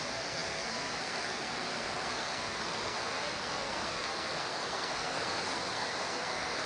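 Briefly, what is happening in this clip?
Steady rushing of river water, an even, unbroken hiss.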